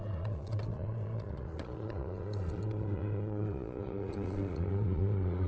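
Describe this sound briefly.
Wind rumbling on the microphone over open water.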